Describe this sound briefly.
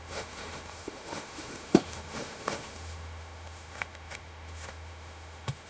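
Rustling and crinkling of gear and a plastic bag being handled and stuffed into a fabric backpack, with scattered small knocks and clicks.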